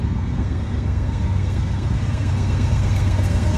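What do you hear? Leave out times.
Union Pacific freight train's diesel locomotives approaching, their low rumble growing steadily louder.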